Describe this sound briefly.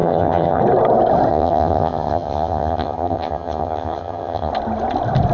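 Scuba regulator breathing heard underwater.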